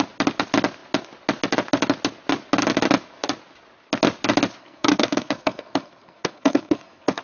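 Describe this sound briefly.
Daytime fireworks display: aerial shells bursting in coloured smoke.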